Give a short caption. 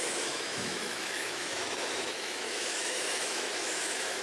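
Electric motors of Kyosho Dancing Rider RC motorcycles whining past, their pitch swinging up and down as they go by, over a steady hiss.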